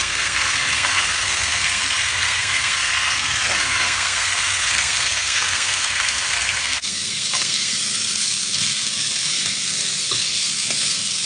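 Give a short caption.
Chicken pieces and thickly cut onion sizzling in hot oil in a frying pan while being stirred with a spatula.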